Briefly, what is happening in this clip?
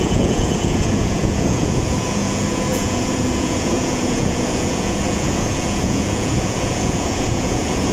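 Metro train running through a tunnel: a steady rolling rumble of wheels on rail, with a thin, steady high whine over it.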